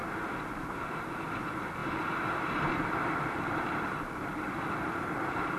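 Steady riding noise from a bike rolling along a paved path: tyre and wind noise with a steady hum.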